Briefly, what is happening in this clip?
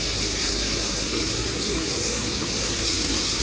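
Town street traffic: a steady low rumble of motor vehicles with engines running, and no single sound standing out.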